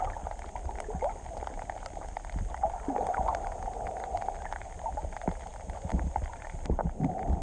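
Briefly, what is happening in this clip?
Underwater ambience heard through a camera's waterproof housing: a steady low rumble of moving water with many scattered clicks and crackles.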